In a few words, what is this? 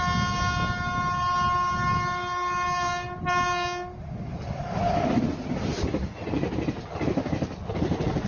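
train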